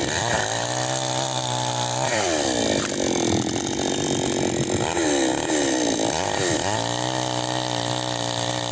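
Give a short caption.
Two-stroke gasoline chainsaw running at high revs while cutting lengthwise through a dry pine log. Its pitch dips and climbs back several times as the bar bites and is eased off.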